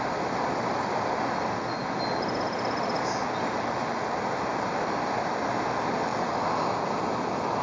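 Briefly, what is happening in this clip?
Propane torch flame burning with a steady hissing roar while it heats an aluminum boat hull and melts an aluminum brazing rod into a pinhole leak.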